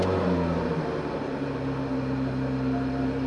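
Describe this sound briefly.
Porsche 911 GT3 (991) flat-six cold-starting, heard from inside the closed cabin.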